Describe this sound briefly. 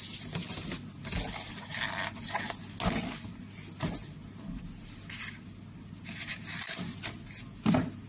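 A paper mailer envelope and a folded yellow paper slip being handled and opened on a desk: irregular paper rustles and crinkles.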